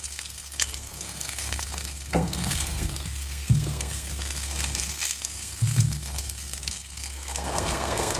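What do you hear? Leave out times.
Steady hiss of rain falling on a rain jacket and tent fabric, with a few soft thumps scattered through it.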